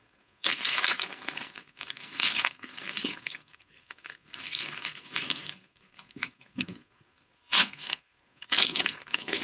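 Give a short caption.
A fabric-faced paper sheet being handled and pressed down as its glued edge is stuck: rustling and crinkling in about eight short, separate bursts.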